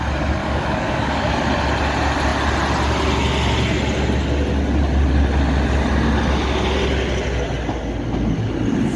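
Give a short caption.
Class 156 Super Sprinter diesel multiple unit passing close by, its underfloor Cummins diesel engines giving a steady low drone.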